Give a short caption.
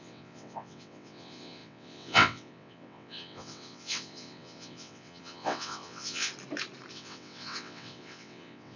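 Light crackling and clicking of a dried nori sheet and a spoon as a spicy tuna hand roll is filled and rolled by hand.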